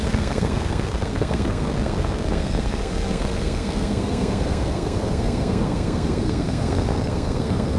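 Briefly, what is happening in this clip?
Multirotor drone's propellers and motors humming steadily in flight, the hum drifting slightly in pitch, over a constant rush of air.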